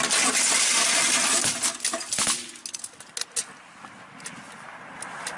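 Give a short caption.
Machine-gun fire.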